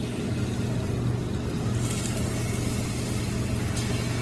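Yorkshire pudding batter sizzling as it is poured into hot oil in a metal muffin tin: a steady hiss with faint crackles, over a steady low hum. The sizzle is the sign that the oil is hot enough.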